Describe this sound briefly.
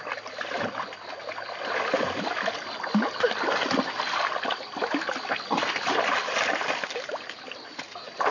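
Irregular, frequent splashing and sloshing in shallow water, in sudden uneven bursts.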